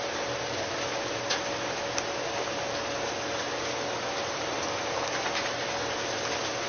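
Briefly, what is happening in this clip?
A steady hiss with a faint steady hum beneath it, broken by a few light clicks.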